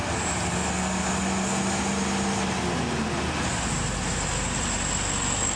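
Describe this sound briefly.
Loaded heavy diesel trucks crawling uphill in low gear, their engines running steadily under load.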